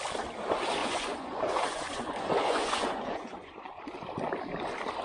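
River water sloshing and swirling around an angler's legs as he wades, coming in repeated surges.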